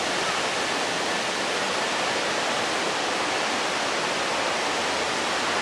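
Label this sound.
noise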